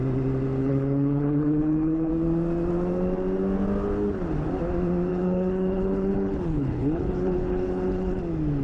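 Kawasaki ZX-25R's 250 cc inline-four engine running under way at moderate revs. Its note climbs slowly, dips sharply and picks up again twice, then eases down near the end.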